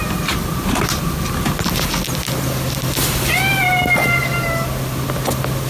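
Domestic cat meowing softly: three short meows, one at the start, one about three seconds in and one near the end, each dipping slightly in pitch as it ends. A few faint clicks between them.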